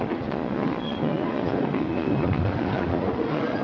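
Boxcars of a freight train rolling past close by, their wheels clacking over the rail joints, with a few brief, thin wheel squeals.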